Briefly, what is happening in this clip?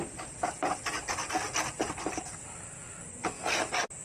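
Small masonry trowel scraping and tapping wet cement mortar against a plastic paint bucket and wire mesh.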